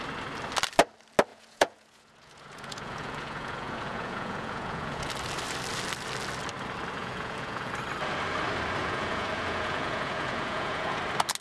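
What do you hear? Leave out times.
Car tyre rolling over and crushing brittle plastic, a plastic cup of felt-tip pens among it, with several bursts of sharp cracking and snapping. Between the bursts the car's engine runs steadily.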